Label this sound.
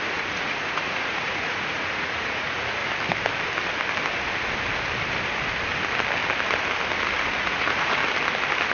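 rain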